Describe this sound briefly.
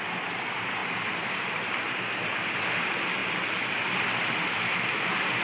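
Fast, shallow water rushing over a broad rock slab at the head of a waterfall: a steady rushing hiss that grows gradually louder.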